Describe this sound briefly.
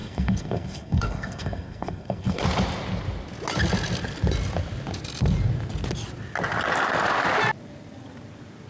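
Badminton rally.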